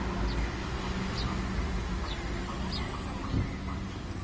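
A vehicle's engine running steadily, with a short high chirp about once a second and a single low thump about three and a half seconds in.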